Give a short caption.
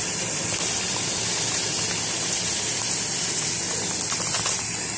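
Heavy rain pouring down in a steady hiss, with a few short sharp taps.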